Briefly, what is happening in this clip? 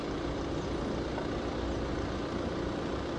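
Land Rover Discovery Sport engine running at low revs as the SUV creeps down a steep sandy slope under hill descent control, a steady low rumble.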